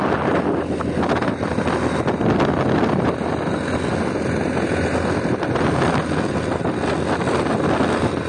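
Wind buffeting the microphone on a moving motorcycle, a steady rushing noise over the low hum of the engine running at cruising speed.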